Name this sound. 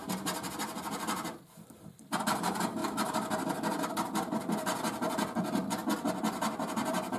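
scratchcard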